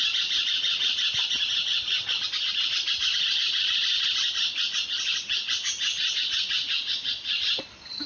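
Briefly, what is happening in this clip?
A forest insect buzzing in a fast, even stream of pulses, high-pitched.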